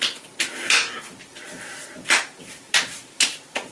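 Hands patting and slapping aftershave onto a freshly shaved face: a series of sharp smacks, about seven in four seconds, the loudest about two and a half seconds in.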